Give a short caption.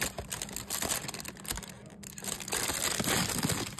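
Takeout bags rustling and crinkling as hands open and handle them: a thin white bag around egg rolls and a brown paper bag.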